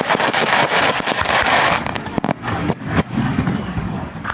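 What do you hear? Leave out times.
Fireworks going off.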